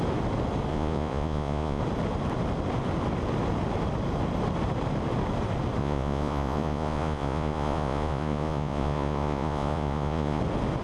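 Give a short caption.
Honda CR-X being driven at speed on a track lap, heard through a car-mounted camera's microphone: engine, tyre and wind noise blend into one loud, steady rush with no clear engine pitch standing out.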